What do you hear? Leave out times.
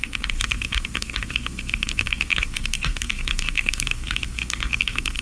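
Typing on a plateless Baldr60 glass-cased mechanical keyboard with SP-Star Cyber switches and GMK Bleached keycaps: a quick, unbroken stream of keystrokes.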